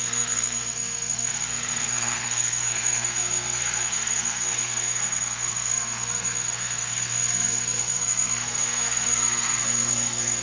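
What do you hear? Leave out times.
Small radio-controlled helicopter hovering and drifting low, its rotor and motor making a steady hum with a high whine on top.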